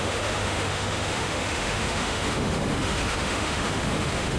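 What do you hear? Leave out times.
Antique belt-driven threshing machine running at work while being fed bundles of wheat: a loud, steady mechanical clatter and rush from the threshing cylinder and straw blower, over the hum of the tractor engine driving the belt.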